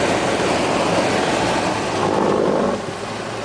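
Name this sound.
car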